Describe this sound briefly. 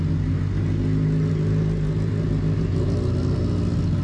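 Benelli TNT600i motorcycle's inline-four engine and exhaust running at a steady engine speed.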